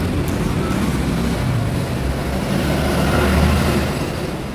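Road traffic going by on a busy highway, a steady rumble that swells as a vehicle passes about three and a half seconds in and then eases off.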